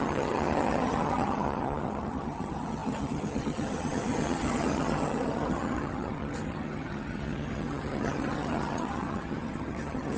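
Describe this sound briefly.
JBL Charge 3 portable Bluetooth speaker playing a bass test with its low-frequency mode (LFM) on: deep bass notes are held and change in steps, over a loud noisy wash that swells and falls.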